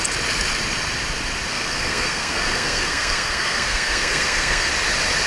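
Ocean surf breaking and washing over shoreline rocks, a steady rush of water.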